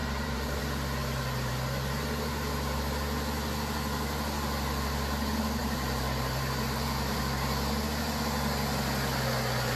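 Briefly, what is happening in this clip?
Heavy truck engine running steadily at low revs.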